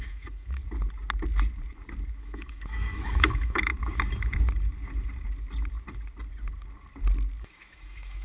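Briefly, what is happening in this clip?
Wind buffeting the camera microphone and water rushing along the hull of a sailboat under way in rough weather.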